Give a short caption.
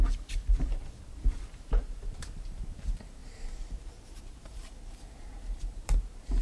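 Stack of baseball trading cards being flipped through and shuffled by hand, with irregular light clicks and soft handling thumps.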